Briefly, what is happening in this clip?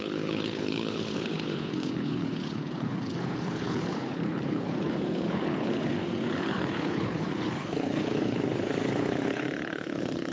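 Quad (ATV) engines revving as they ride the dirt track, the pitch climbing and dropping with throttle and gear changes.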